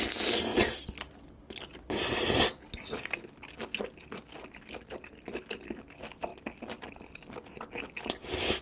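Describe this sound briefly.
Close-miked wet chewing of boiled webfoot octopus in chili sauce, a dense run of small smacks and squishes.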